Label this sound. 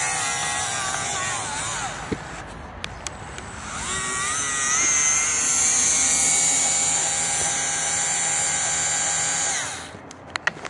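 flaring tool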